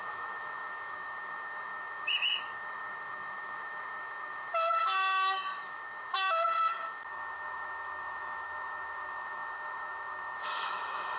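Sound decoder of a Roco HO-scale model of an SNCF BB 22200-class electric locomotive, played through the model's small onboard speaker: a steady hiss of the standing locomotive's simulated ventilation, a short beep about two and a half seconds in, then two blasts of the horn, the first slightly longer, a second apart. Near the end a louder hiss comes in.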